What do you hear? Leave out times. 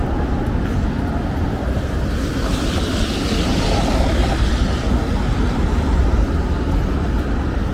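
Street traffic noise: a steady low rumble.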